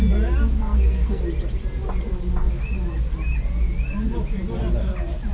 Bridlington Rd, Driffield, UK - sledmere v walkington bowls match ...
sledmere v walkington veterans bowls match ... recorded from the shed ... open lavalier mics clipped to a sandwich box ... initially it was raining ... 13 minutes in and someone uses the plumbing ...